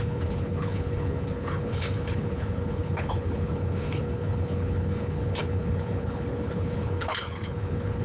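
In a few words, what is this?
tongs and pots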